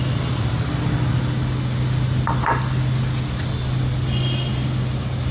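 Steady low background hum, with two sharp knocks close together about halfway through, of something small and hard striking a hard surface.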